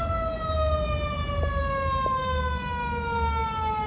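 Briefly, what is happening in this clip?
Fire engine siren wailing as the engine approaches.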